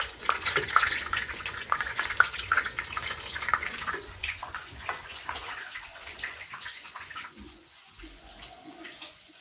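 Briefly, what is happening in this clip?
Liver fritters frying in hot oil in an enamel pan, a dense sizzle full of crackles.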